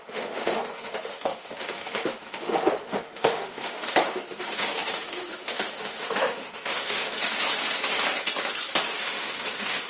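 A cardboard cereal box opened and its plastic liner bag pulled apart: a quick run of sharp crackles and crinkles that turns into steadier rustling over the last few seconds.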